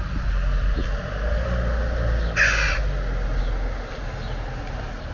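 A crow cawing once, a single harsh call near the middle, over a steady low rumble.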